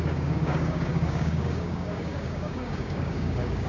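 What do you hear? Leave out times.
Busy road traffic: engines running as cars and trucks pass close by, with vehicle horns honking several times.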